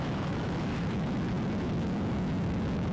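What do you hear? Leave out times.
F-15C Eagle jet fighters' twin afterburning turbofan engines at full afterburner on takeoff: a loud, steady jet roar.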